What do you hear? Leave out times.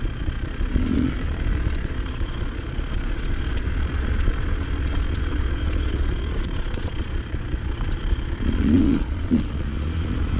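Off-road motorcycle engine running while riding a dirt trail, the throttle opened in repeated surges and eased off between them, with rattling from the bike over the rough ground.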